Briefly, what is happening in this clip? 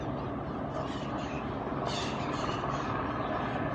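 Police helicopter's rotor and turbine giving a steady, continuous drone as it hovers and circles overhead.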